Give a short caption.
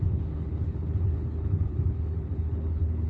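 2010 Toyota Yaris with a DIY cold air intake, heard from inside the cabin at a steady cruise: a low, even engine and intake drone mixed with tyre and road rumble.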